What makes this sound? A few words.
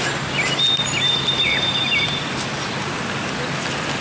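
bird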